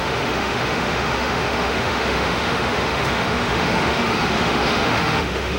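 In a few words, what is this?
outdoor ambience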